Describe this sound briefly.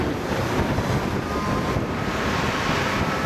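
Steady road-traffic noise from a busy multi-lane street below.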